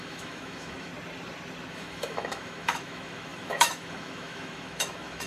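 Plates and kitchen utensils clinking and knocking against each other about six times, the loudest a little past the middle, over a steady low hum.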